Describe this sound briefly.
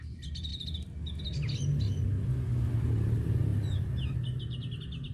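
Grey-cheeked bulbul (cucak jenggot) singing in four bursts of fast, rattling trills. A low rumble swells and fades between the third and fourth bursts.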